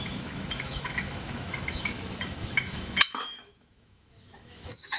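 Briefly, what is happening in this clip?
Metal clicks and clinks from hands and tools working on the fan-faced drive pulley of a scooter's CVT, over a steady low hum.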